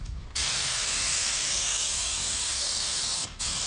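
Compressed air hissing through a gravity-feed paint spray gun as it sprays paint onto the truck's hood. There are short, broken bursts at first, then a steady spray from about half a second in, with one brief break near the end.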